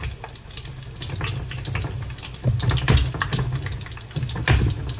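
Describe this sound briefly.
A flatbread of potato-stuffed dough frying in an oiled pan: a steady sizzle.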